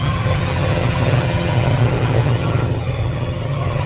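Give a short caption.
JCB 3DX backhoe loader's diesel engine running and revving up and down as the machine drives and works its front loader bucket of soil.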